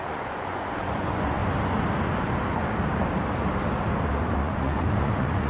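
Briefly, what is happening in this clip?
A car being driven on a road: steady road and engine noise.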